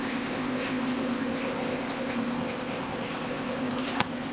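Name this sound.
hum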